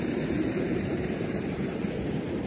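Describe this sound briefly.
Water pouring from a pipe outlet into a stream: a steady rushing that grows gradually fainter.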